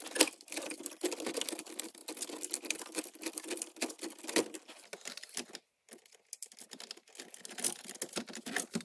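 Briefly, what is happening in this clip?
Dense clicking and rattling of hand tools and loose dashboard parts being handled as the radio and heater ductwork are worked loose.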